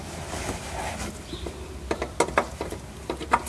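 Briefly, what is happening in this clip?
Twin-power magnetic oil filter being screwed on by hand onto its threaded mount: scattered light clicks and rubbing of hand and canister against the mount as it is turned until hand tight, over a low steady hum.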